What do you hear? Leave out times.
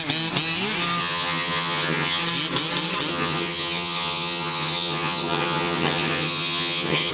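Several 1/5-scale RC cars' small two-stroke gas engines racing together, their pitches overlapping and rising and falling as each one revs up and backs off, over a steady low drone.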